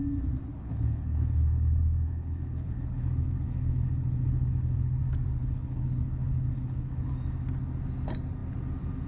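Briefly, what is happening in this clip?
Diesel railcar on the move, heard from inside the car: a steady low engine drone with the rumble of wheels on rail.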